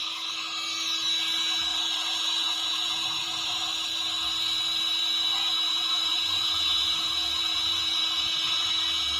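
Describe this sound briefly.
Electric heat gun (hot-air gun) running steadily, its fan blowing with a constant high whine and a low hum while it heats a plastic welding rod.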